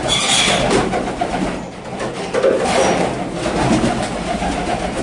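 Domestic meat pigeons cooing, several low coos, with two brief sharp noises about half a second and three seconds in.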